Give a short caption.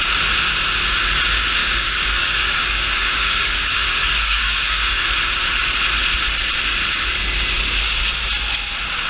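Go-kart engine running at high revs under way, heard from an onboard camera with steady wind rumble on the microphone.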